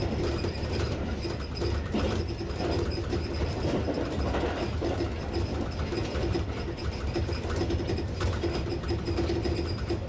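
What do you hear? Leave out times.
Tobu 6050 series electric train running at speed on the line: a steady rumble of wheels on rail with a constant hum, unchanging throughout.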